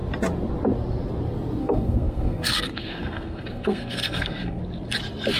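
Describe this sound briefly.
Metal hive tool prying and scraping at the wooden frames of a beehive box: a few sharp knocks and creaks as frames are levered loose, with short scraping strokes in between.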